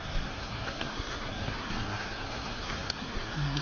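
Steady rushing of water, with a few faint clicks.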